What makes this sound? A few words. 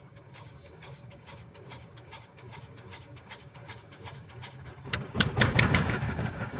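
boat engine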